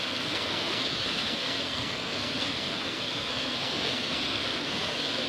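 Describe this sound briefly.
Whitewater rapids rushing.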